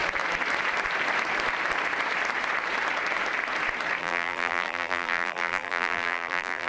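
Audience applauding steadily for an award winner, many hands clapping at once.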